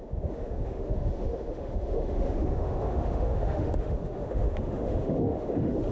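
Wind buffeting the microphone: a steady, loud, low rumble.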